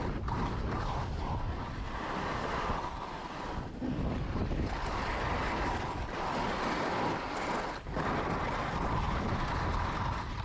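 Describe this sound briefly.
Wind buffeting the microphone of a head-mounted camera during a fast ski descent, mixed with skis scraping and hissing over firm snow; the rush swells and eases with the turns.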